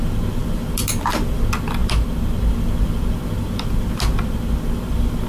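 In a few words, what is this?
computer keyboard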